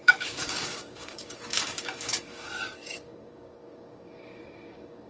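Plastic pizza knife scraping through a baked pizza's crust against aluminium foil, in two or three short bursts in the first three seconds.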